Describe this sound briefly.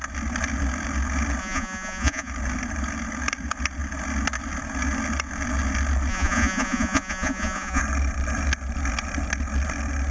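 Wind buffeting and rattling picked up by an action camera mounted on a mountain bike riding a bumpy grassy dirt track.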